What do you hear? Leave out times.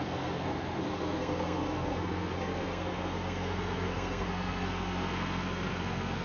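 John Deere tractor's diesel engine running steadily under load as it pulls and drives a super seeder (a rotary-tiller seed drill) sowing wheat.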